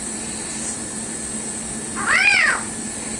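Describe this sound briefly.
A small kitten mewing over and over.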